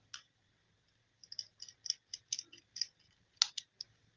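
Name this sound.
screwdriver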